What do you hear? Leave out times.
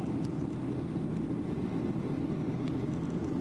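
Boeing 757-300's jet engines at takeoff thrust, heard from inside the cabin over the wing.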